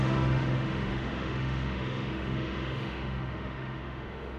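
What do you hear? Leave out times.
Avro Lancaster's four Rolls-Royce Merlin V12 engines at full power as the bomber climbs out after take-off and passes low overhead.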